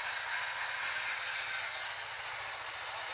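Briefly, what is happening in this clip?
Large vertical band saw running steadily with its blade in the cut, ripping lengthwise through a rain tree log. It gives a steady high-pitched whine over a loud hiss of cutting.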